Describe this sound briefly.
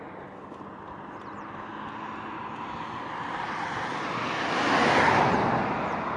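A vehicle passing by.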